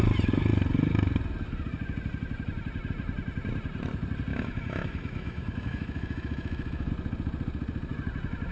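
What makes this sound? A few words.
motorcycle engine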